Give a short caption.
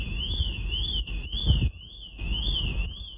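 Car alarm sounding.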